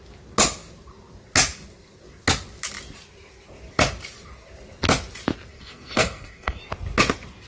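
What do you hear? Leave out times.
Machete blows chopping into a wooden stick to cut firewood.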